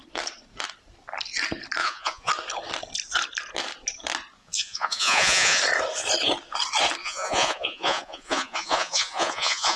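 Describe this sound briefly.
Close mouth sounds of a person biting and chewing seedy, juicy passion-fruit pulp: many rapid crisp crunches and wet chewing.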